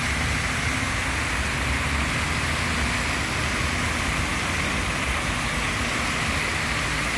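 Steady hiss of many fountain jets splashing into the basin, with a low rumble underneath.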